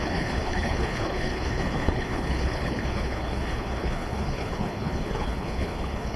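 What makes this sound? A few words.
train horn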